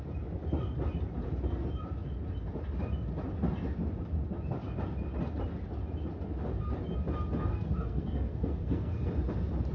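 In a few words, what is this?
train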